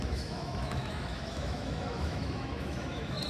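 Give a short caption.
Echoing din of a large gym hall: indistinct voices, with basketballs bouncing on the hardwood floor.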